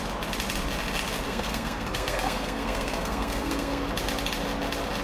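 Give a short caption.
Wire-feed welder's arc crackling steadily while welding a sheet-metal rocker panel.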